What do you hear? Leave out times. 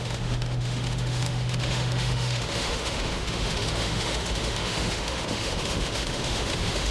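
Heavy rain pelting the car's windshield and roof, heard from inside the cabin as a dense, steady patter.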